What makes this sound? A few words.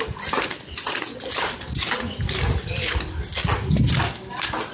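footsteps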